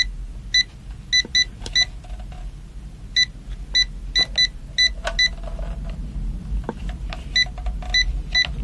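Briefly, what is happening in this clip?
Multimeter's non-contact voltage (NCV) detector beeping: short high-pitched beeps at irregular intervals.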